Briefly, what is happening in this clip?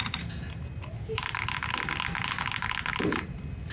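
Custom mechanical keyboard with JWICK full nylon switches on 60 g springs, typed on quickly in runs of keystrokes with short pauses between.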